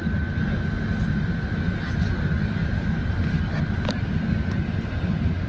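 Steady in-cabin noise of a jet airliner descending to land: a low rumble of engines and airflow with a thin, steady whine over it. A brief click about four seconds in.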